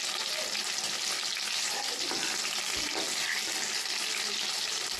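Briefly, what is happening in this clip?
Banana-flower pakoras deep-frying in a kadhai of hot oil: a steady crackling sizzle.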